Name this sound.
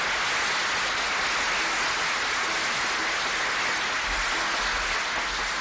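applause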